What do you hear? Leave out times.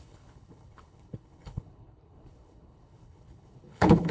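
Sharp wooden knocks.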